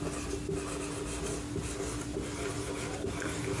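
Felt-tip marker writing on a whiteboard: faint, scattered short strokes of the pen tip on the board, over a low steady hum.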